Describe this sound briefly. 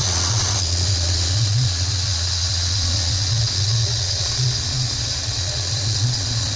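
PM30-MV milling machine cutting a metal part with an end mill under flood coolant: a steady spindle hum with a high-pitched whine from the cut, over the hiss and splash of coolant.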